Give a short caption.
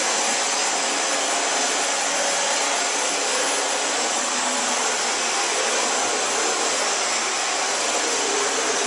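Dyson DC40 Animal ball upright vacuum cleaner running steadily while it is pushed back and forth over a laminate floor.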